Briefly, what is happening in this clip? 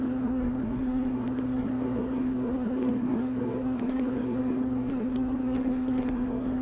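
Diesel railcar mover running steadily as it shoves a set of subway cars.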